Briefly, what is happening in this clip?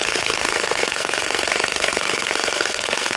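Saito FA-65 single-cylinder four-stroke glow model airplane engine on its first run after a rebuild: a few short bursts as it is cranked.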